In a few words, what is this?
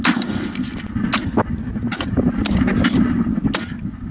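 gunshot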